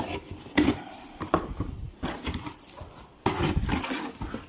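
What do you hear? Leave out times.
Cardboard shipping box being opened by hand.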